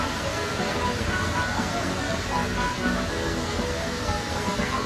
The whole metro trip from Raspail to Trocadéro, Paris. Note the terrible singer around 920. Binaural recording.